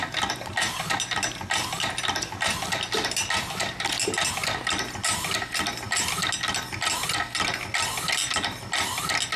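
Small homemade rotary-valve engine running slowly on compressed air, throttled down to low speed: a steady rhythm of sharp metallic clicks, roughly two or three a second.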